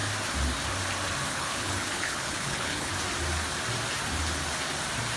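Steady rain falling on tropical trees and palm leaves: an even hiss of drops on foliage.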